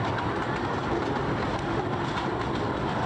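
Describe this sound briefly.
Small zoo train rolling along its track, heard from an open-sided passenger car: a steady running rumble of the wheels on the rails with light clicking over the rail joints.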